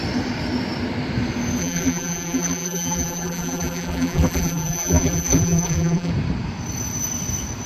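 EN57 electric multiple unit rolling past, its wheels giving a steady high squeal on the rails, with a run of knocks from the wheels about halfway through; the sound fades near the end as the train moves away.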